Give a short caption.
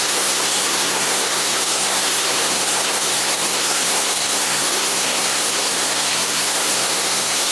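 Waterfall plunging into its pool: a steady, unbroken rush of falling water with a lot of hiss.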